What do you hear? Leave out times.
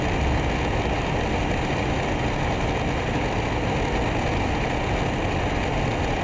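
Steady background hum and hiss with a faint steady low tone: room noise picked up by the microphone, with no distinct events.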